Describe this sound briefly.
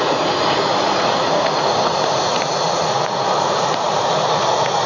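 Airbus A319 corporate jet's twin turbofan engines on final approach to landing.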